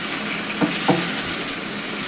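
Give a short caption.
Seer fish (kingfish) steaks shallow-frying in hot oil in a nonstick pan, giving a steady sizzle.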